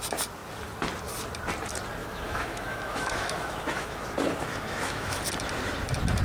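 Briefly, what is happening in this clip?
Footsteps over rubble and gravel, with scattered short clicks and scuffs.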